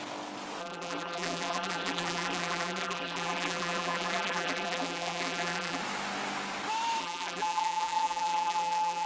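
Dense rushing of wind and water from studio wind machines and water poured over a mock submarine conning tower, with a steady low hum. About six and a half seconds in, a loud high held tone joins for about three seconds and drops in pitch as it stops.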